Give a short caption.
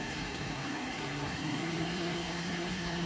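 Countertop blender motor running steadily, mixing a thick, heavy flour-and-milk batter that takes a powerful blender to handle.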